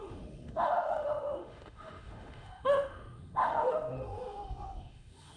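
A dog barking several times, a few separate barks over about five seconds, then quieter.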